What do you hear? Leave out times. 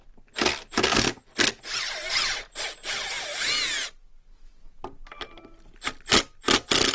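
Cordless impact driver with a T30 Torx bit backing out screws: a couple of short trigger pulls.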